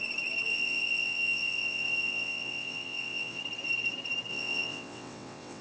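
Lathe facing a metal spacer ring with a tungsten-carbide-tipped tool bit: the cut gives a loud, steady high-pitched squeal over the running machine. The squeal stops about five seconds in as the cut ends, leaving the quieter run of the lathe.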